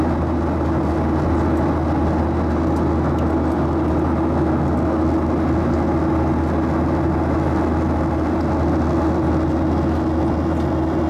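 Boeing 737 cabin noise in flight, heard from a window seat by the wing: the steady rush of the CFM56 turbofans and airflow, with a constant low hum and drone underneath.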